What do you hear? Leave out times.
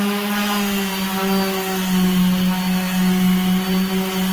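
Makita random orbital sander running steadily, sanding the factory finish off a veneered wooden tabletop: a constant motor hum with sanding hiss.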